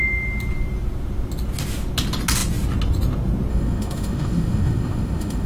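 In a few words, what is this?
clink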